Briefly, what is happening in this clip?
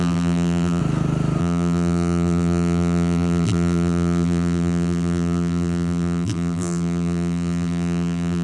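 Honda lawn mower's single-cylinder four-stroke engine running steadily, growing gradually fainter as the remote-controlled mower drives away.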